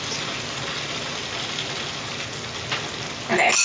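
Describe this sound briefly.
Food simmering in a stainless steel skillet with a steady low sizzle.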